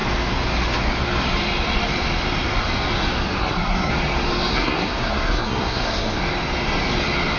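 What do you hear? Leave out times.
Large propane fire at a gas tank site, burning with a steady, even rushing noise and no blasts.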